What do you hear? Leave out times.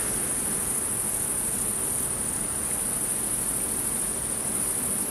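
Crickets trilling steadily in a high-pitched, unbroken drone.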